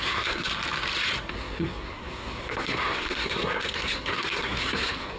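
Paper and plastic snack packaging crinkling and rustling as hands rummage inside a cardboard box, with small clicks, pausing about halfway and starting again.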